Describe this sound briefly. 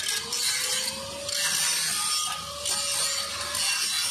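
Handheld angle grinder grinding on stainless steel pipe.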